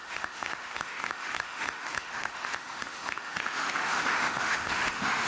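Audience applause: separate claps at first that thicken into dense, steady clapping about four seconds in.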